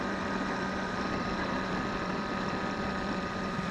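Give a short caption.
Bixler v1.1 RC plane's electric motor and pusher propeller running at a steady pitched drone, heard from the onboard camera with rushing airflow.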